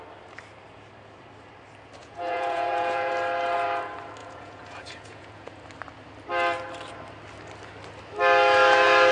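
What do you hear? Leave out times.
Amtrak passenger train led by GE Genesis P42DC diesel locomotives, sounding its multi-tone air horn in a series of long and short blasts as it approaches.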